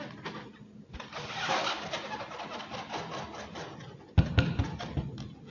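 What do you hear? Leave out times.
Inflated latex balloon rubbed and squeezed by hand, making stuttering rubbery squeaks in two stretches.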